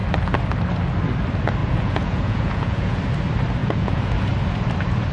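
Steady low outdoor rumble with a few short, faint clicks scattered through it.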